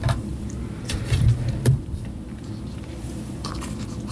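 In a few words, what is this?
chewing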